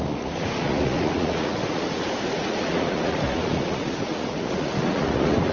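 A steady rushing noise like surf washing, swelling slightly, with no speech.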